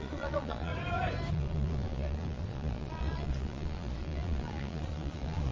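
A vehicle engine idling steadily, under scattered short shouts and calls of men's voices.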